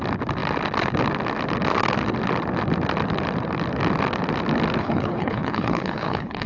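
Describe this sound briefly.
Steady wind rushing over the microphone of a bicycle ridden at speed.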